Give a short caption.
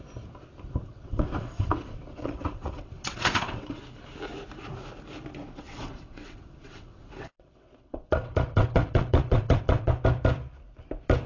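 Scattered handling clicks and rustling.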